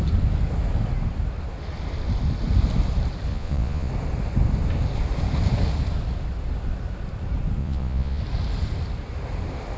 Barcelona: Beach in november
beach, november, waves, barcelona, people, talking